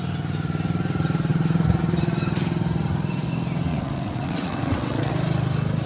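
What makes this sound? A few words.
engine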